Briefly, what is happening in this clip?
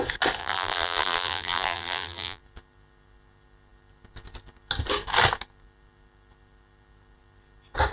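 Plastic packaging bags crinkling and rustling as parts are unpacked from a foam-lined cardboard box.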